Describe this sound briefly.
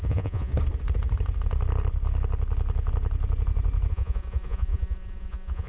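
Honda Pioneer 500 side-by-side UTV running as it drives along a dirt trail, with frequent rattles and knocks from the rough ground.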